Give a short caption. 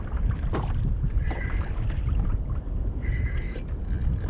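Fishing reel drag screaming as a hooked fish strips line, in two runs with a short break between them, over water sloshing against a kayak hull.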